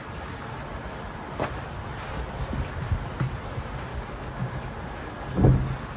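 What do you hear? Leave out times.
Soft pats and taps of hands pressing pizza dough out flat on a floured wooden board, over a low steady rumble.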